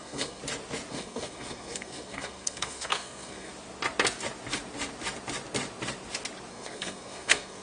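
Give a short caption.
Screwdriver backing screws out of the metal chassis of a NuTone IMA406 radio intercom: a run of irregular light clicks and ticks, with a few sharper, louder clicks.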